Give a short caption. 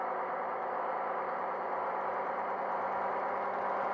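Recorded Blue Pullman diesel engine sound from a model's DCC sound decoder, played through small megabass speakers, running steadily at idle.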